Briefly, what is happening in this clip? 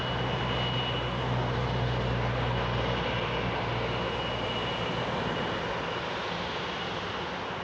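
Boeing 777-200ER's GE90 turbofans at taxi power, a steady jet roar with a high whistling whine.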